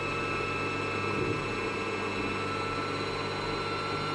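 Silvercrest sewing machine's electric motor running at a steady pace on the pedal, spinning the bobbin winder to fill a bobbin with thread: a steady high whine that sags only slightly in pitch.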